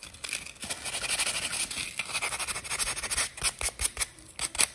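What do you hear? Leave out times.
Sandpaper rubbed by hand over a small die-cast metal truck body to smooth the surface: scratchy strokes in spells with short pauses, some of them quick back-and-forth strokes.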